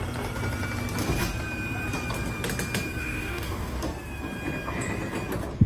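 Overhead garage door opener running as the sectional door rises: a motor hum with a steady high squeal that slides lower about four seconds in, along with light clicks. The opener stops with a thump near the end as the door reaches the fully open position.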